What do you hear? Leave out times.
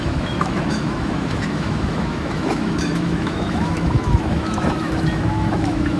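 Outdoor waterside ambience.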